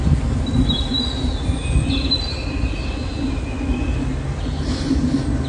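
Steady low outdoor rumble with a few faint high whistling tones that glide about a half to two and a half seconds in.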